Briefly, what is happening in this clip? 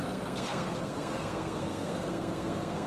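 Truck-mounted concrete pump running steadily during a pour.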